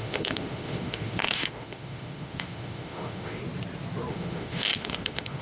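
Cellophane packaging of paper flowers crackling and clicking as it is handled: a few short, separate crinkles, the loudest about a second in.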